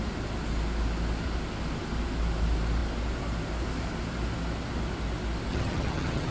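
Steady low rumble and hiss of room noise, with air conditioners running, in a crowded hall held quiet for a minute of silence.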